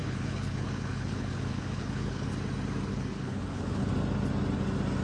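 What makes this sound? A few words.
lawn mower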